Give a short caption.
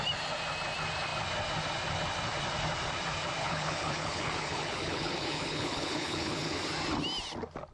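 Milwaukee M18 Fuel brushless cordless hammer drill turning an 8-inch Eskimo Pistol Bit ice auger, drilling a test hole through pond ice.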